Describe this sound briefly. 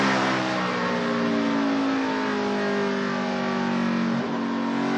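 NASCAR Camping World Truck Series race truck's V8 heard onboard.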